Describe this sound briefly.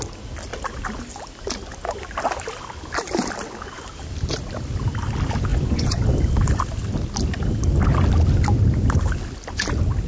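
Kayak being paddled on calm water: paddle strokes with small splashes and drips, heard as a run of short sharp ticks. Two long stretches of low wind rumble on the microphone come and go.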